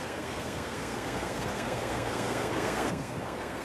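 Gale-force wind blowing hard across the microphone, a loud steady rushing that swells about three seconds in and then drops off abruptly.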